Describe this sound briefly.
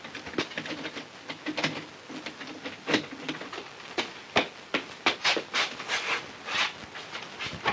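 Footsteps and irregular clicks and knocks of a cell door's lock being worked and the door swung open.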